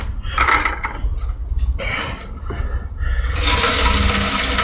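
Wet concrete mix pouring out of a tipped plastic bucket into a steel foundry box, a steady rushing slosh that starts about three and a half seconds in. Before it, a few knocks as the bucket is lifted.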